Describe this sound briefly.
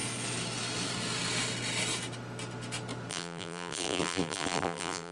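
Snap-off utility knife drawn along a steel ruler, slicing foamboard at a 45-degree bevel in two long scraping strokes.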